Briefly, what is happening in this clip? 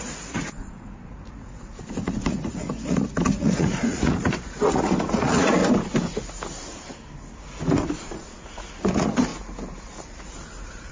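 Plastic rear bumper cover of a Mazda RX-8 being unclipped and pulled off by hand: scattered clicks and knocks of its push-pin clips and fasteners, with bursts of plastic scraping and rattling.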